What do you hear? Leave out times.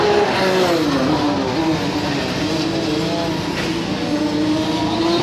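Several rallycross race cars racing past at high revs.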